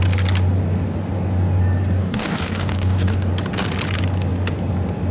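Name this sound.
plastic wrapper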